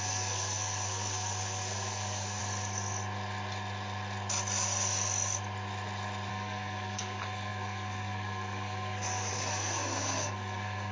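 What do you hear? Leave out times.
Small wood lathe running with a steady hum while a hand tool scrapes the small spinning wooden spike.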